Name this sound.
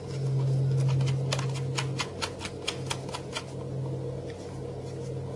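hand assembly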